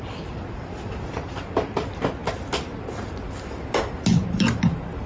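A metal spoon clicking and tapping as chimichurri is spooned out and onto the meat: a few light taps, then four sharper clicks near the end.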